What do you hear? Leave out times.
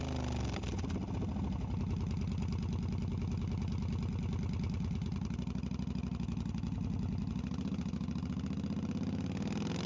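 Yamaha V Star 1300 (XVS1300) V-twin engine running loud through drag pipes as the bike rides along.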